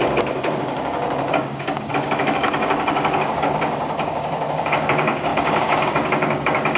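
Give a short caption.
Rapid, continuous hammering as dried concrete is chipped out of a concrete mixer truck's steel drum, loud and rattling.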